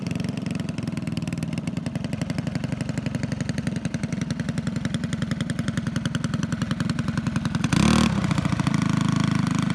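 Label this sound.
mini bike engine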